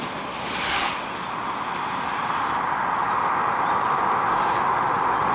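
Wind blowing, a steady rushing noise that slowly grows louder.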